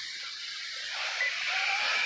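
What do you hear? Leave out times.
1/8-scale electric RC buggies running on the track: a steady high-pitched hiss of motors and tyres.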